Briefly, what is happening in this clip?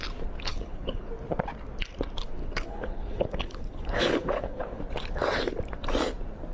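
Close-miked eating of braised beef tendon: continuous chewing and mouth sounds.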